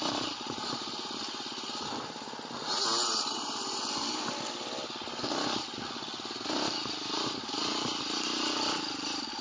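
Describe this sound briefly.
125cc motorcycle engine running while being ridden, its sound rising and falling. A single sharp knock sounds late on.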